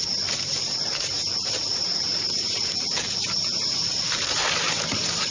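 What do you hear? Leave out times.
Steady high, thin insect drone over a hiss of tropical ambience, with scattered faint clicks.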